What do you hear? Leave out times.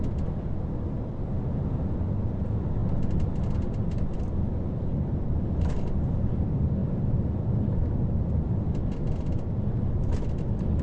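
HGV truck's diesel engine running with road noise while driving, a steady low rumble, with a few short clicks here and there.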